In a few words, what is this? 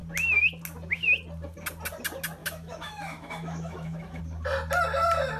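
rooster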